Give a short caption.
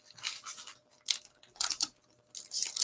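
Foil wrapper of a Panini Legacy football card pack being torn open and crinkled by hand. A few short rips come first.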